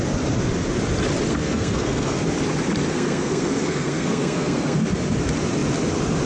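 Steady rush of water pouring through a river spillway, with small splashes from a hooked largemouth bass thrashing at the surface.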